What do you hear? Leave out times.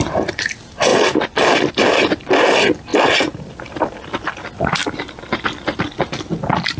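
A person slurping hot potato-starch noodles (tudou fen) from spicy soup and chewing, with several long wet slurps between stretches of smacking, clicking mouth sounds.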